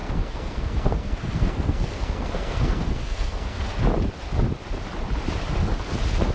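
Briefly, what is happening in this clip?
Wind buffeting the microphone and water rushing and splashing against a windsurf board sailing fast over choppy water: a steady low rumble broken by irregular splashes.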